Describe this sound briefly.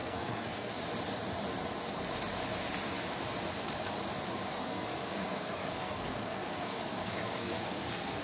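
Pork sizzling steadily on a hot electric grill plate.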